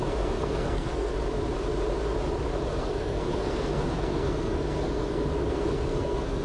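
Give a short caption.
Steady rolling noise of tyres on a coarse chip-seal road, with wind on the microphone from forward travel. A faint steady tone runs through it.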